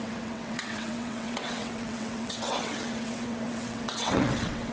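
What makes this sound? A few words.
stirring pan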